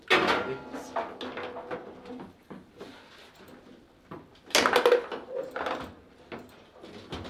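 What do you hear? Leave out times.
Foosball being played: the ball and the rod-mounted players knock and clatter against each other and the table walls in scattered bursts of sharp hits with short lulls between.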